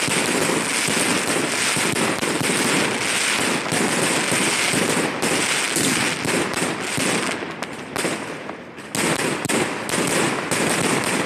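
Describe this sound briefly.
Aerial fireworks going off in rapid succession.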